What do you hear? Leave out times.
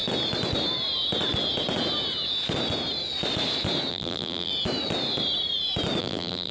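Fireworks going off in a rapid, unbroken string of bangs and crackles. Many short whistles, each falling in pitch, overlap on top of the bangs throughout.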